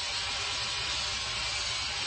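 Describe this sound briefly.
Low-voltage (42 V) angle grinder with a non-woven mop disc grinding a stainless steel plate: a steady abrasive grinding noise over a faint, high motor whine that sags slightly in pitch as the disc bears on the metal.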